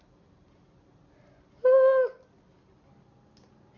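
A short, high, steady vocal 'ooh' or hum from a person, lasting about half a second midway, otherwise only faint handling noise.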